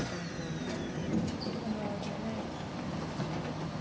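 Steady hum inside an MRT train carriage, with a sudden bump and whoosh right at the start and a faint whine falling in pitch over the first second.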